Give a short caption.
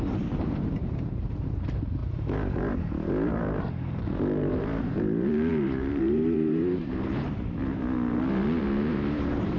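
Yamaha YZ250F four-stroke single-cylinder motocross engine under hard riding, its pitch climbing and dropping over and over as the throttle is opened and closed and gears are changed.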